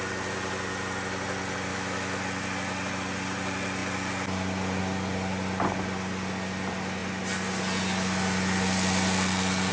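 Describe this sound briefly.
Bench-top spindle moulder running with a steady motor hum.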